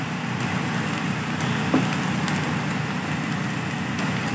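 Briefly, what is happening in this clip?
Steady sizzle and hiss of a thin rice-batter pancake cooking on a hot griddle.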